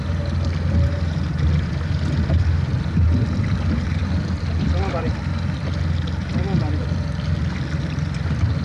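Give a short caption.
Boat's outboard engine idling with a steady low rumble, under wind buffeting the microphone and water washing along the hull.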